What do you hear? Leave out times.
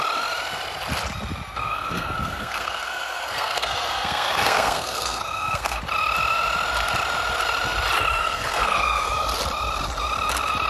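Small electric motor and gears of a 1/18 Carrera Mario Kart RC car whining as it drives on asphalt, the pitch rising and dipping with the throttle.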